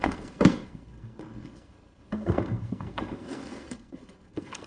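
A cardboard box being handled and pulled open by hand: a couple of sharp knocks in the first second, then a stretch of cardboard scraping and rustling, with a few small clicks near the end.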